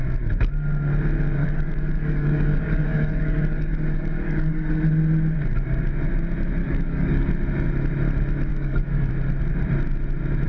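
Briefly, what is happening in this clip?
Suzuki GSX-R600's inline-four engine running at a steady cruise with wind rumble on the microphone. The engine note holds steady, with a few sudden steps in pitch as gears change.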